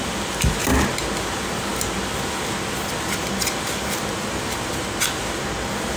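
Scissors clacking: two sharp knocks close together about half a second in, then a faint click later on.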